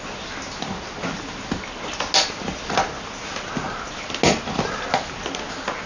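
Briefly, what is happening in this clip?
Leatherman multi-tool pliers clicking against a knobby motorcycle tyre as they grip and work a nail out of the tread.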